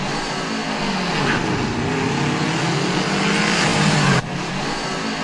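Go-kart engines running as the karts drive around the track, their pitch rising and falling. The sound changes abruptly about four seconds in.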